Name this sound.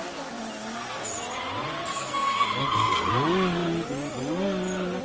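RC car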